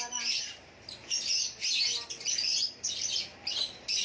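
Small birds chirping over and over in short, high-pitched bursts, with a brief human voice near the start.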